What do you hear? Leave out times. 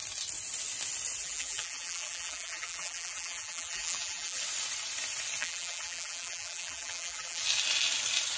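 Slices of spam sizzling in hot oil in a frying pan.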